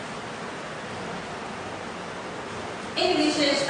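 Steady hiss of background noise in a small room, then a woman's voice starts speaking about three seconds in.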